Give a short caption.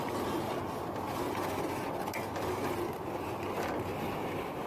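Caulking gun being worked to lay a bead of sealant on metal roofing: a few light clicks from the gun over a faint, steady background hum.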